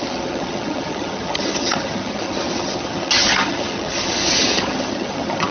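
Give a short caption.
Handling noise: paper card rustling and small plastic and wire clicks as a hand-built circuit on a paper card is picked up, turned over and set down. The sounds come in scattered bursts.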